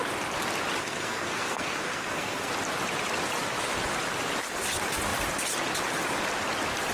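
Steady rush of a shallow, fast-running river flowing over riffles, with one sharp click about one and a half seconds in.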